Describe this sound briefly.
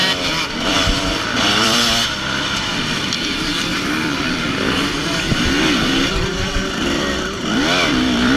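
Dirt bike engine heard close up at hard throttle, its pitch climbing and dropping again and again as it shifts up through the gears.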